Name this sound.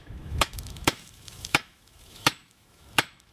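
hammer on anvil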